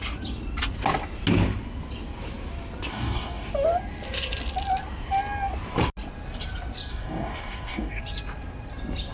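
A shot from a plastic toy bow: two sharp knocks about half a second apart, the string snapping on release and the soft ball-tipped arrow hitting the target. A single lighter knock follows a few seconds later, and birds chirp faintly throughout.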